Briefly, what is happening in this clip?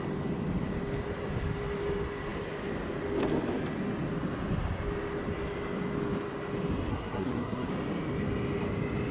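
Steady airport apron noise of jet aircraft and ground equipment running, with a thin high whine throughout.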